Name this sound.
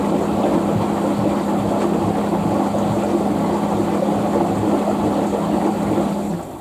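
washing machine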